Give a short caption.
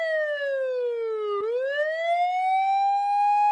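Police car siren wailing.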